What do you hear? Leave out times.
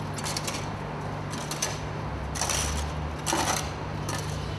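Short scattered rustles and light handling noises, about eight of them.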